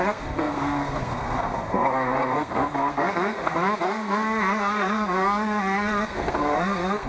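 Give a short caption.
Motocross bike's single-cylinder engine at racing speed: held at high revs.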